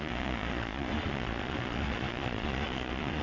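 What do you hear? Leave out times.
Steady rushing noise of heavy rain and wind, with wind rumbling on the microphone.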